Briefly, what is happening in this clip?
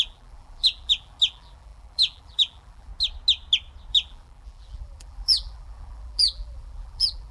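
Finger whistling imitating a house sparrow.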